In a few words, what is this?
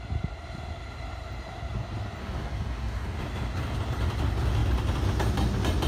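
freight train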